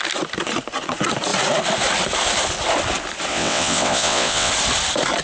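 Cardboard mailing box and paper being handled: irregular rustling, scraping and light taps as the box is tilted open and paper is pulled out.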